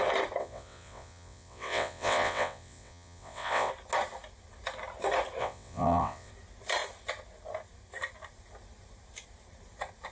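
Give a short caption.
Hard plastic parts of a late-1970s Run Yourself Ragged toy clicking, knocking and rattling as it is handled and taken apart, in irregular clusters of sharp clicks.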